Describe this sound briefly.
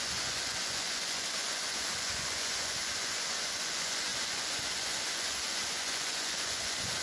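Waterfall: water pouring and cascading over rock in a steady, even rush, with occasional low bumps on the microphone.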